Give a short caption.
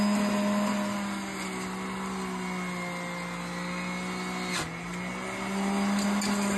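Centrifugal juicer's motor running at high speed and shredding fruit.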